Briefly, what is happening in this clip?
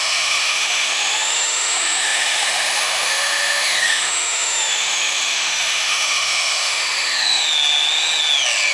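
Electric motor and drivetrain of an RC off-road buggy, its wheels spinning freely off the ground.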